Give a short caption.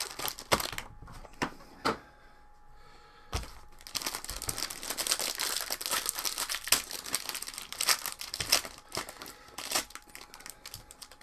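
Trading card packaging being opened: a few sharp cardboard snaps as a hobby box is pulled open.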